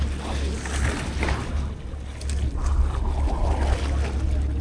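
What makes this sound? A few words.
waves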